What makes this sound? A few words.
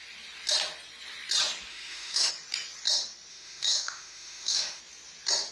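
spatula on wok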